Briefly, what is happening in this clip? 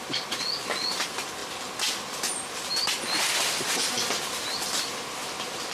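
Coatis chirping in the treetops.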